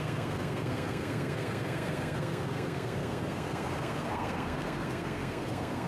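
Steady outdoor background rumble, wind or distant traffic. Early on comes one short, high squeak that rises and falls.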